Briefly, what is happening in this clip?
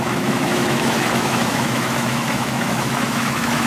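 Pond fountain spray splashing steadily, with a steady low hum under it.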